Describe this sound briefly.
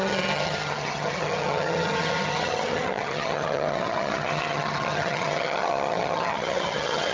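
Formula 1 cars running on the circuit, passing one after another, their engine notes rising and falling in pitch with each pass.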